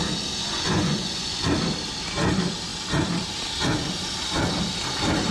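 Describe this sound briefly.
Steam locomotive pulling away.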